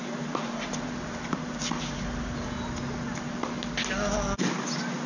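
A tennis rally: a few sharp knocks from racket strikes and ball bounces, spaced about a second apart, over a steady low hum.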